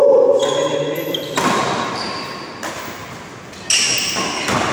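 Badminton rally on an indoor court: rackets striking the shuttlecock with sharp hits about every one to two seconds, with the squeak of court shoes on the floor and echo from the hall.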